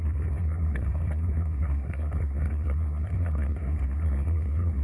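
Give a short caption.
Steady low rumble of wind buffeting and road noise picked up by a bicycle-mounted GoPro while riding.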